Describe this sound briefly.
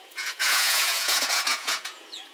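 Cooking clatter.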